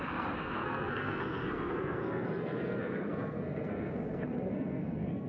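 Blue Impulse formation of Kawasaki T-4 jets passing overhead trailing smoke: a loud jet roar whose pitch slowly falls as the formation goes by.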